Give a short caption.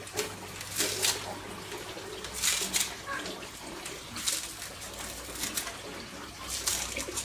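Water splashing and sloshing, with a series of short knocks and clinks as things are handled in it.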